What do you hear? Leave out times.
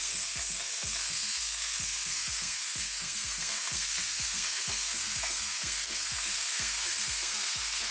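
Marinated chicken pieces deep-sizzling in smoking-hot oil in a thin wok: a steady, dense frying hiss.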